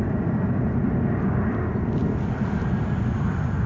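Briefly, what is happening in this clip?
Boeing 747's four jet engines at takeoff thrust during the takeoff roll.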